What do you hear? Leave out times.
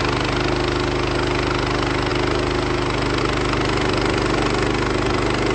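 Bandsaw mill's Kohler gas engine running at speed while its band blade cuts through a live oak log.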